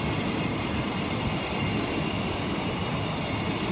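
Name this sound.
freight train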